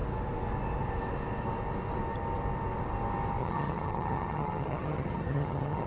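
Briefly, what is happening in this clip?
Transperth B-series electric multiple unit (Bombardier/Downer EMU) running at steady speed, heard from inside the car: a continuous low rumble of wheels on track with a steady whine from its electric drive.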